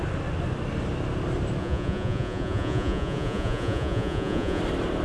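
Motor scooter engine running steadily while riding at low speed, with road noise.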